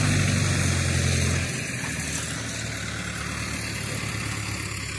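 An engine idling with a steady low drone, which drops in loudness about one and a half seconds in.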